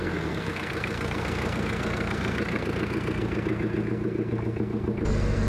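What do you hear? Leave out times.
Jeep Cherokee XJ's diesel engine idling steadily.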